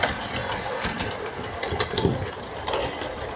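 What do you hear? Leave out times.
LGB G-scale model train running along its track: the geared drive whirs steadily while the wheels click irregularly over the rail joints and the wagons rattle.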